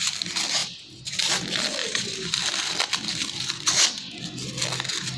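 Crepe paper crinkling and rustling in the hands as a strip is twisted and wound round into a rose, a run of irregular crackles with a brief pause just after half a second in.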